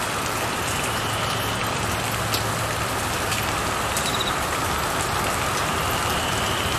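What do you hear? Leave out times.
Steady heavy rain falling on trees and grass.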